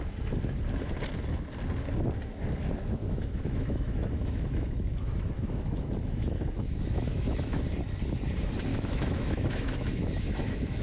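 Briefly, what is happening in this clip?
Wind buffeting a camera microphone on a moving bicycle, a steady low rumble throughout, with frequent short knocks and rattles from the bike over rough ground.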